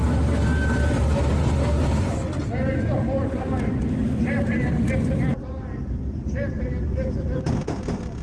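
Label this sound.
race car engine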